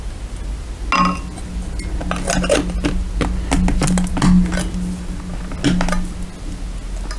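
Wooden spoon stirring a bowl of milk, clicking and knocking against the bowl's sides in a string of irregular taps, with the sharpest knocks about four and a half and five and a half seconds in.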